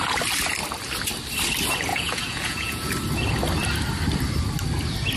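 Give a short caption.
Light water splashing and rod handling as a hooked fish struggles at the pond's edge before slipping free.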